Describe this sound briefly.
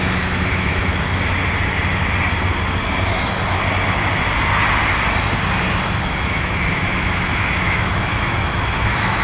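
Crickets chirping in a steady, evenly pulsed high trill, over a low steady hum.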